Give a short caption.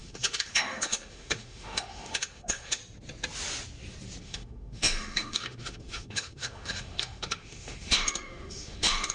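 Hand wrench working the bolts of a car's transmission support bracket: irregular sharp metallic clinks of the steel tool against the bolt heads and bracket, each with a short ring.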